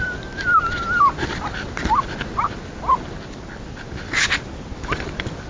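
A jagdterrier whining in excitement after flushing something: one long, high whine, then three short yelps.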